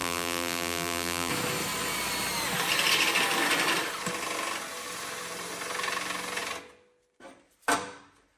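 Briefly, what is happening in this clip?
Cordless drill spinning a step bit, cutting a 1 1/8-inch hole through a mower-tractor's front pan.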